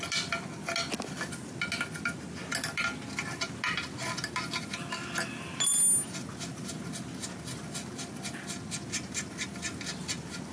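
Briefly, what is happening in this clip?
Metal clinks and knocks as the steel belt guard of a belt-drive air compressor is handled and a wrench is set on a motor mounting bolt.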